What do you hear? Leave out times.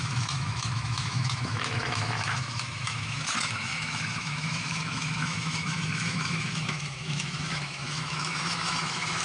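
Battery-powered plastic Dalmatian transforming toy running: its small motor and gears whir.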